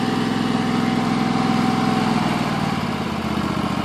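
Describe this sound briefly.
Riding lawn tractor's engine running steadily while the tractor drives.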